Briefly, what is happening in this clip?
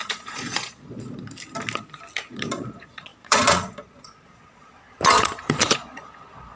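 Tabletop handling clatter as plastic kit parts and a steel jug are picked up and set down.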